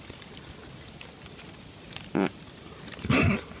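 A frog calling: one short, loud croak a little past halfway, then a second, longer and softer call near the end.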